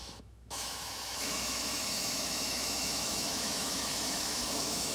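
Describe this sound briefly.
Hypertherm Powermax85 plasma cutter with a replacement hand torch cutting through 1-inch-thick steel.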